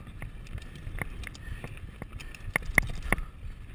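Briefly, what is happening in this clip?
Mountain bike riding fast down a dirt trail: chain and frame rattling and clicking over the bumps, over a low rumble, with a few short squeaks. The rider's heartbeat thumps faintly underneath.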